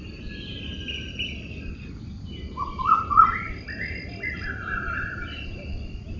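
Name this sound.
bird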